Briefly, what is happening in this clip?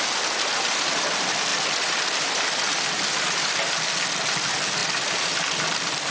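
Hailstorm: hail and rain pelting down in a dense, steady hiss.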